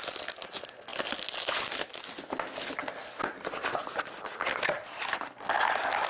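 Plastic wrapping of a hockey card pack crinkling and tearing as it is opened by hand, in repeated bursts with a few sharp clicks.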